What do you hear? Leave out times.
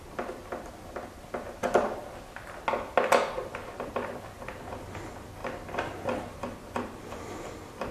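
Light clicks, taps and scrapes of a screwdriver working fasteners out of a motorcycle's plastic tail fairing.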